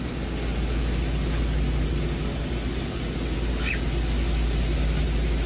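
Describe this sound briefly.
Shower water running in a steady hiss.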